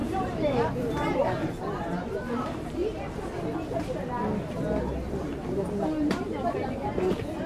L'Aigle, France - Marché de l'Aigle 3
Ambiance au marché de l'Aigle, Zoom H6 et micros Neumann